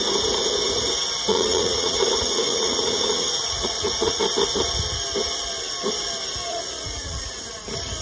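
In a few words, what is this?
electric motor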